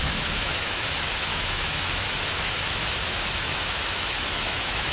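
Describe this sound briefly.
Steady heavy rain falling during a thunderstorm, with thunder rumbling low underneath and swelling a couple of times.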